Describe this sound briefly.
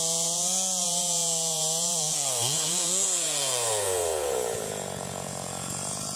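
Stihl MS 440 two-stroke chainsaw cutting firewood logs at high revs, its pitch sagging under load in the wood.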